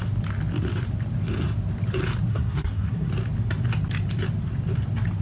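Close-up, faint chewing and biting of crispy fried chicken (Jollibee Chickenjoy), with soft, irregular crunches over a steady low hum.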